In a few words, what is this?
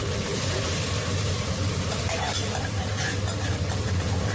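frying food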